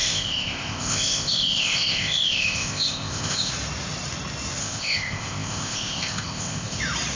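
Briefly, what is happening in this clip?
Short high-pitched animal calls, each falling in pitch, repeated many times at irregular intervals over a steady low hum.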